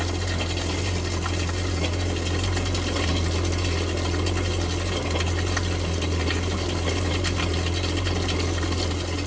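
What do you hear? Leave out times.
Yamaha SX190 jet boat engine idling steadily on a garden-hose cooling supply on its trailer, a constant low hum, with water splashing out of the jet pump outlet onto the pavement. The engine is being run to warm the oil before its first 10-hour oil change.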